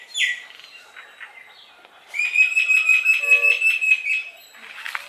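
Birds calling: a few short falling whistles at the start, then about two seconds of a rapid, steady high-pitched trill, the loudest sound here.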